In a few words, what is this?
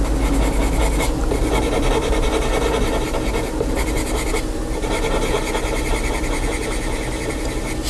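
coloured pencil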